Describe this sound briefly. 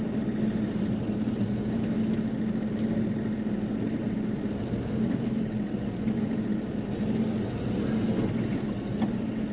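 Bobcat E42 mini excavator's diesel engine running steadily at a constant pitch while the arm is worked, heard from inside the closed cab.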